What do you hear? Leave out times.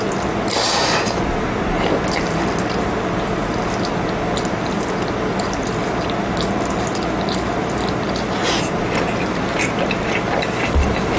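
Ramen noodles being slurped and chewed with chopsticks.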